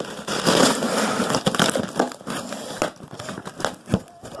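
Parcel packaging crinkling and rustling as it is handled, dense for the first couple of seconds, followed by a few separate sharp knocks and clicks.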